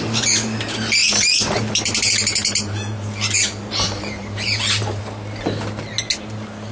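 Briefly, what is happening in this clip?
Birds chirping and calling, with repeated short high calls and several fast buzzy trills.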